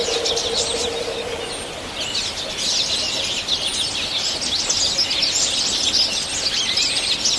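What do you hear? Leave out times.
Small songbirds chirping and twittering in a dense, continuous high-pitched chorus.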